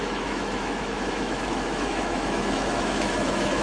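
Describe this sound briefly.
DB Class 233 'Ludmilla' diesel locomotive with its twelve-cylinder Kolomna 12D49M engine, hauling a freight train of tank wagons.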